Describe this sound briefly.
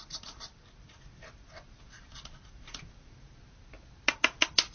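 Pressed powder eyeshadow being scraped and crumbled out of a plastic palette with a makeup brush: light scratching strokes in short runs.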